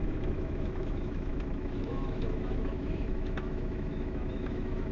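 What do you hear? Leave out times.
Mercedes-Benz Citaro Facelift city bus standing with its engine idling: a steady low hum with a constant tone over it.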